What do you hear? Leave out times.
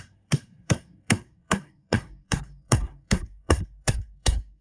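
Rag rubbing inside the steel base of a magnetic dial-gauge stand.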